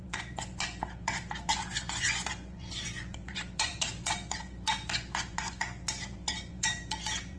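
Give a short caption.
A spoon stirring a thick yogurt-and-spice marinade in a glass bowl, with many irregular clinks and scrapes against the glass.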